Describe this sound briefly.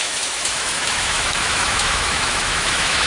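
Rain pouring down.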